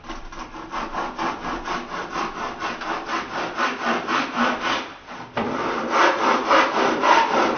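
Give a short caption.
Hand saw cutting through a plywood board in quick, even back-and-forth strokes.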